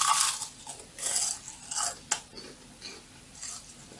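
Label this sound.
chewing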